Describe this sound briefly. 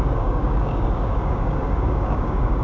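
Steady road noise of a car driving at highway speed, heard from inside the cabin as an even low rumble.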